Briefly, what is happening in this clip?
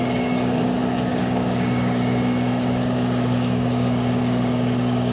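Combine harvester's diesel engine running steadily under load while it cuts rice, a constant low hum that grows a little quieter as the machine moves away.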